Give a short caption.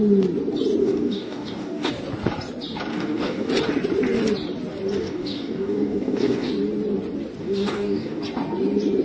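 Several domestic pigeons cooing continuously, their calls overlapping, with scattered short clicks throughout.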